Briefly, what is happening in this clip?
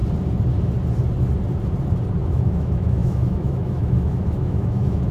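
Steady low rumble of a car in motion, heard inside the cabin: tyre and engine noise on a snow-covered road.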